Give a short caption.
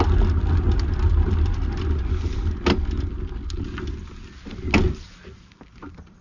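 Steady low rumble of a moving vehicle.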